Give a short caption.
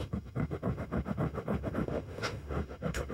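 Pointed wooden stick scraping rust and dirt off a stainless steel watch case.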